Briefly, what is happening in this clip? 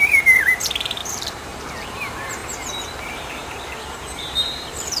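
Male common blackbird singing.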